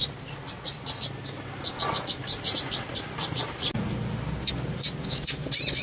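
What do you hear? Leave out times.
Female olive-backed sunbird calling.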